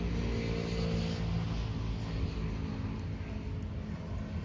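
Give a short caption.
A motor vehicle engine running steadily, heard as a low, even hum that holds one pitch.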